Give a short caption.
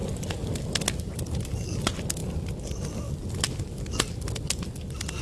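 Campfire burning.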